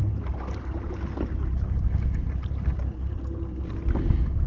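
Open-water ambience on a drifting fishing boat: wind on the microphone and water lapping at the hull, over a steady low rumble with a few light knocks.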